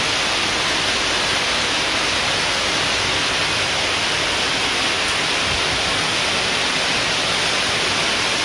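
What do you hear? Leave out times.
Heavy rain pouring down in a steady, even hiss.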